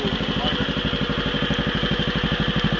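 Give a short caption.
Allen Roper RT13 garden tractor engine running as the tractor is driven through rough, overgrown ground.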